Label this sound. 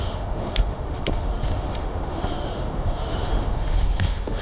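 footsteps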